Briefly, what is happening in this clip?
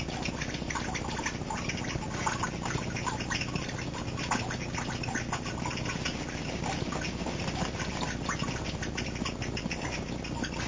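A towel rubbing over wet hair and skin, with faint intermittent rustling over a low steady hum.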